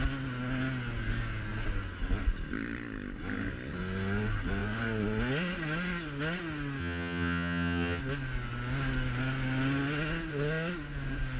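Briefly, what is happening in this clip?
KTM dirt bike's engine ridden along a trail, its pitch climbing and falling again and again as the throttle is opened and closed.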